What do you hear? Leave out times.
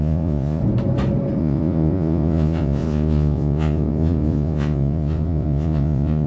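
Mercedes-Benz O530 Citaro bus's diesel engine idling steadily while the bus stands at a stop, heard from inside the bus, with a few faint clicks.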